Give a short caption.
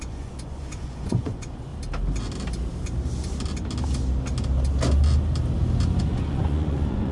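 A car driving along a street.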